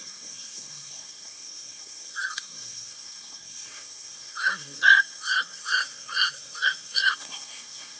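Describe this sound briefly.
Baby monkey giving short, high, squeaky cries, some single and some in quick runs of five or six, over a steady high drone of insects.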